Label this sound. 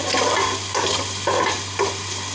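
frying onions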